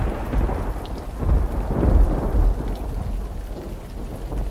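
Thunderstorm: low rolling thunder that swells about one and a half seconds in and fades again, over a steady hiss of rain.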